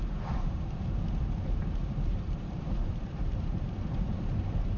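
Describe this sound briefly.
Steady low road noise from inside a car's cabin as it drives on a wet road: tyre and engine rumble, with a few faint ticks.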